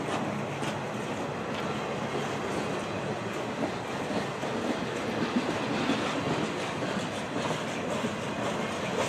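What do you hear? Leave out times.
Freight train of intermodal well cars, many of them empty, rolling past close by: a steady rumble of steel wheels on rail with clickety-clack from the wheels over the rail joints.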